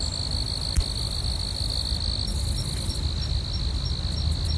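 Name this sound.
cricket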